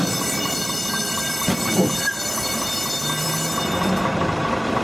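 Tram giving a high, steady metallic squeal made of many ringing tones, grinding against the side of a car wedged against it. The squeal cuts off about three and a half seconds in, with a lower hum under its last second.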